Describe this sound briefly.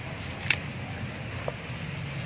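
A few faint clicks and snips of scissors cutting an adhesive strip, over a steady low hum. The blades are gummed with tape adhesive, so they stick and cut with difficulty.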